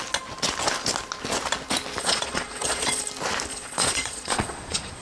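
Footsteps of several people walking over stony ground, a run of irregular crunches and scuffs, with one sharper knock about four seconds in.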